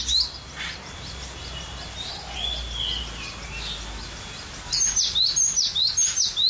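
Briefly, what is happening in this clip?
Cinereous tit (glatik batu) singing: short phrases of four to eight quick, high, sharply repeated notes.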